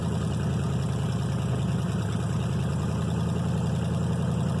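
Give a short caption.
Cold-started 454 big-block Chevy V8 with a Holley carburetor and no choke, idling.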